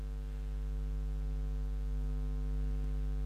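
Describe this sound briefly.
Steady electrical mains hum, a low buzzing drone with its overtones, picked up by the recording's microphone chain.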